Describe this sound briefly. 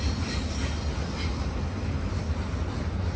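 Double-stack intermodal well cars rolling steadily past: a continuous low rumble of steel wheels on rail.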